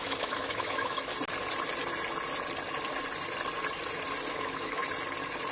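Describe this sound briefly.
Black chickpea curry bubbling and sizzling steadily in oil in an aluminium pressure-cooker pot over high heat, the masala being fried until the oil separates and floats on top.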